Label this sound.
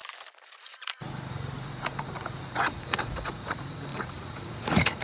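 hacksaw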